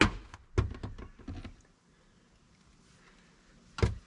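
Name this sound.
hammer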